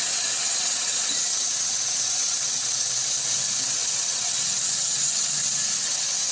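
Metal lathe running steadily: a low motor hum under a steady high hiss.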